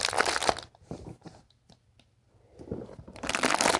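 Glossy plastic blind-bag packaging crinkling as fingers squeeze and work at it. It comes in two bouts: one in the first second, then, after a quiet pause, a second that starts about three seconds in and gets louder.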